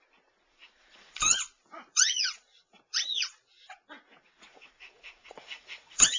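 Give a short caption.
Toy Yorkshire terrier barking and yipping close to the microphone in short, high-pitched bursts.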